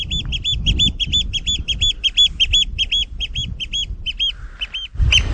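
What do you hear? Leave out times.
Eurasian oystercatcher calling.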